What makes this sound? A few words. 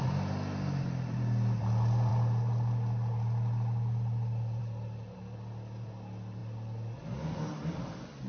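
car engine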